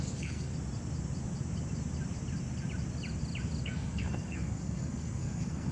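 Forest ambience: a steady high-pitched insect drone, with short, high chirps every half second or so and a low rumble underneath.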